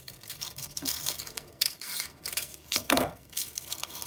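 Brown packaging paper crinkling and rustling as fringed strips are rolled tightly around a small stick, in irregular rustles that are loudest about three seconds in.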